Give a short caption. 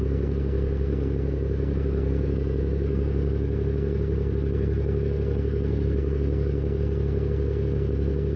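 Belarus MTZ-2022.3 tractor's diesel engine running at a steady speed as the tractor drives along.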